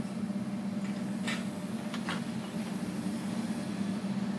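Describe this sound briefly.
Construction noise: a steady low machine hum.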